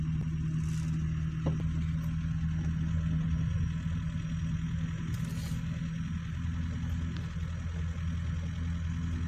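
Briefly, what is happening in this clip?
Safari jeep's engine running with a steady low hum.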